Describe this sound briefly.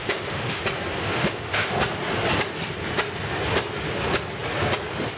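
Antique hit-and-miss stationary gas engines running, several at once: a dense, uneven clatter of exhaust pops and mechanical clicks from the single-cylinder, hopper-cooled engines.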